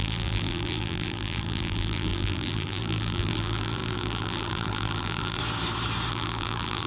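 Kubota M6040SU tractor's diesel engine running steadily under load as it pulls a rotavator through a flooded paddy.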